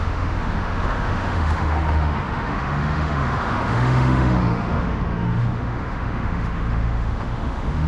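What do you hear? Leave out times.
Road traffic on a busy city avenue: a steady low engine rumble with cars passing close by one after another, each swelling and fading.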